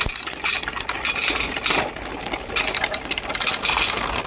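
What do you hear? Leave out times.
Small balls rolling and clattering down the spiral tracks and chutes of a corrugated-cardboard marble run.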